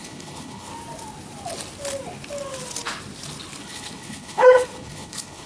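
Paper strips being handled and folded, with faint rustles and clicks. About four and a half seconds in comes one short, high-pitched yelp, the loudest sound here.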